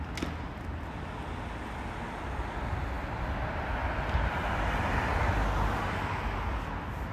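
A car passing by on a city street: its tyre and engine noise swells to its loudest about five seconds in, then fades away.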